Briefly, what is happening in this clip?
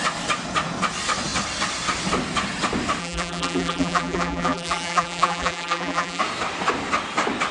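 GWR Collett 0-6-2 tank engine No. 6619 working away from a standstill with its train: steam hissing over a fast, even rhythm of exhaust beats.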